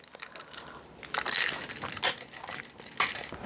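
Glass of iced coffee clinking as it is handled: a few irregular light clinks and rattles, loudest about a second in and again shortly before the end.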